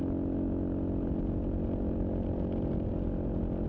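Kawasaki KLR's single-cylinder engine running steadily at highway speed under load, pulling up a gentle grade.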